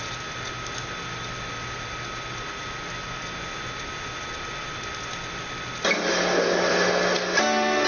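Steady hiss and low hum of a webcam microphone; about six seconds in, a louder noisy sound for a second and a half, then an acoustic guitar chord starts ringing near the end.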